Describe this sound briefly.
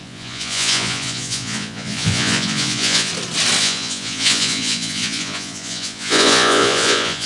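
Clear plastic wrap crinkling and rustling as a large wrapped vanity mirror is handled.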